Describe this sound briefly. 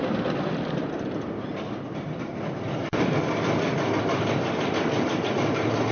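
GCI wooden roller coaster train running over its wooden track: a steady, loud rumble and clatter of wheels.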